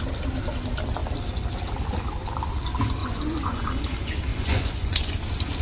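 Running water flowing steadily, broken by a brief dropout near the end.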